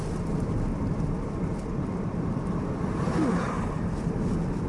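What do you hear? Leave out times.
Car driving along a road heard from inside the cabin: a steady drone of engine and tyre noise, with a few brief swells of noise along the way.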